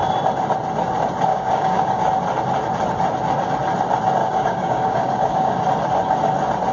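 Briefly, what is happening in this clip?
A steady mechanical hum from a running motor, with one constant mid-pitched tone over an even whir and no change in speed.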